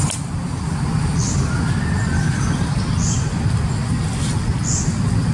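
Outdoor ambience: a steady low rumble, one sharp click just after the start, and three short high chirps a little under two seconds apart.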